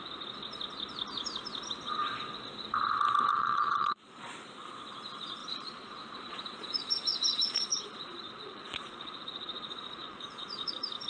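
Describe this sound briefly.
Birds chirping and singing.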